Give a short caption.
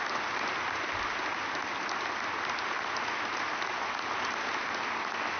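Large audience applauding, a dense steady patter of many hands clapping.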